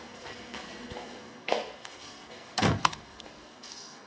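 A door being shut: a softer knock, then about a second later the loudest sound, a thud followed closely by a sharp click.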